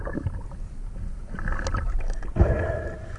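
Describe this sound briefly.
Muffled underwater sound heard through a camera's waterproof housing: water gurgling and bubbling, with irregular knocks and surges as the freediver moves.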